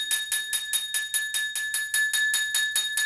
Sound effects > Other
Glass applause 17
applause, cling, clinging, FR-AV2, glass, individual, indoor, NT5, person, Rode, single, solo-crowd, stemware, Tascam, wine-glass, XY